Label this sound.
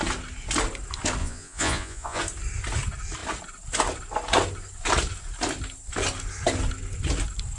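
footsteps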